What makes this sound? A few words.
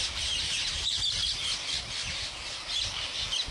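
parakeet flock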